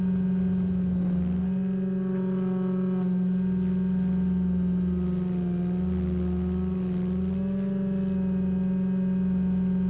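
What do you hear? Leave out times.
SAB Goblin 500 electric RC helicopter heard from its own tail boom: a loud, steady whine of the rotors and drive in flight.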